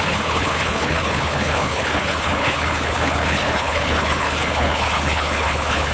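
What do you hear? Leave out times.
Heavy Hyundai logging truck's diesel engine running steadily with a loud mechanical din.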